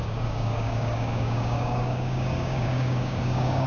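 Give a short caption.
Motorcycle engine running at a steady cruise.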